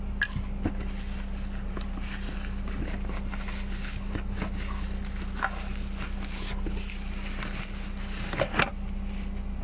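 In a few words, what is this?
bubble wrap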